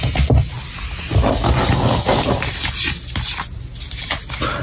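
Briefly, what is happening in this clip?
Pokémon trading cards being slid into plastic card sleeves.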